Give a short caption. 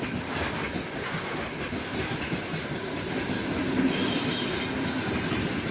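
Heavy freight train of open gondola wagons rolling past close by as it picks up speed.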